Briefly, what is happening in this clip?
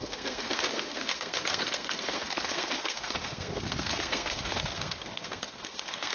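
A flock of pigeons cooing, with many sharp clicks and taps scattered among the calls.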